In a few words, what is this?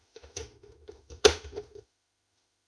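blender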